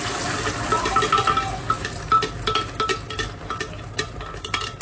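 Blended chilli spice paste hitting hot oil in a wok and sizzling, loudest at first, while a slotted spatula scrapes and taps the paste out of a blender jug in repeated sharp clicks.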